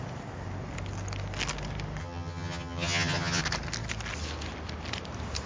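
Plastic bag crinkling and rustling in irregular bursts as it is handled, busiest about two and a half seconds in, over a low steady rumble.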